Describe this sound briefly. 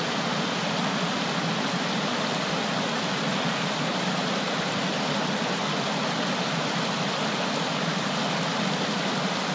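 Floodwater flowing across a paved road and spilling over its edge, a steady, even rush of water.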